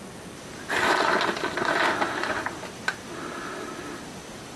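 Plastic bag of shredded cheese crinkling and rustling while shredded cheese is spread by hand, in a burst of about two seconds starting half a second in, followed by a single small click.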